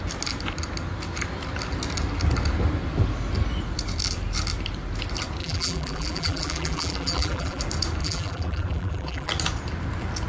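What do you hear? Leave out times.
Cat eating dry kibble from a stainless steel bowl: irregular crisp crunching.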